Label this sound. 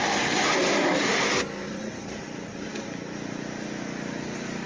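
pressure washer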